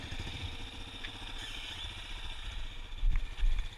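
Yamaha Raptor 350 quad's single-cylinder engine running at low speed, heard from on board as a steady, rhythmic exhaust pulse. Two loud, low thumps come near the end.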